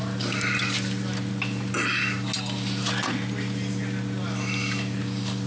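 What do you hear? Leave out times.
Scattered light metal clinks and taps as the rear axle retainer plate and its bolts are worked into place by hand. A steady low hum runs underneath throughout.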